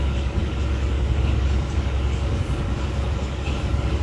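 Fishing boat's engine running steadily, a continuous low drone.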